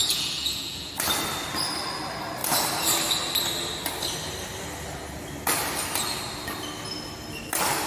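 Badminton rackets striking the shuttlecock with several sharp hits at irregular intervals during a rally, with shoes squeaking on the court floor. The sounds echo in a large hall.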